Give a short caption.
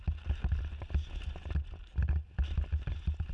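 Mountain bike descending a rough dirt forest trail: wind buffeting the camera microphone with a heavy rumble, under tyre noise on dirt and many quick knocks and rattles from the bike over roots and stones.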